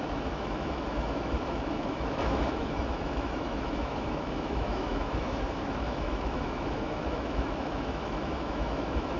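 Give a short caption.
A steady low rumble of background noise, with a few soft knife taps on a plastic cutting board as a vegetable is diced.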